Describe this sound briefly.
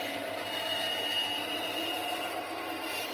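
Aldi Ferrex 10-inch benchtop bandsaw running steadily and ripping a strip of 18 mm plywood, the motor hum carrying the rough rasp of the blade cutting through the board.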